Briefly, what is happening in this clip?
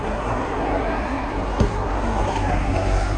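Passing road traffic and wind on the microphone.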